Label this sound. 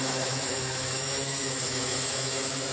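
drone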